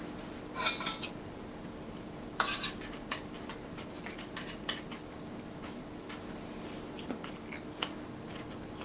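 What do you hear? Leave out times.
Serving spoon and utensils clinking and scraping against stainless steel bowls as salad is dished out, in scattered sharp clinks, over a faint steady hum.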